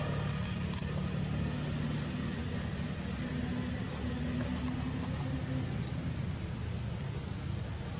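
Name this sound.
vehicle engine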